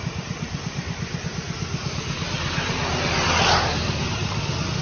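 Diesel engine of an Isuzu Borneo truck idling close by, a steady low rapid throb. A brief hiss rises over it about three and a half seconds in.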